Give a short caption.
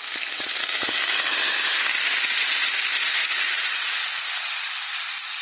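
Drained, still-wet spaghetti dropped into hot melted butter in a pot, sizzling loudly as the water hits the fat.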